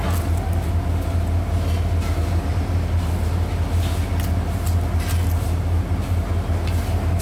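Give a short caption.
Steady low machine hum with scattered light clicks and taps.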